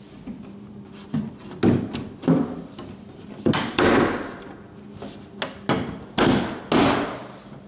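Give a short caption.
Wooden slats being pushed by hand and snapped onto Lamello Tenso connectors on a wall: more than a dozen sharp knocks, irregularly spaced, each ringing briefly.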